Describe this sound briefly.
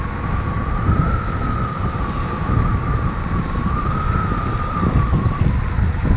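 Wind buffeting the microphone of a moving electric scooter, with a steady high motor whine that slowly rises and falls in pitch as the speed changes.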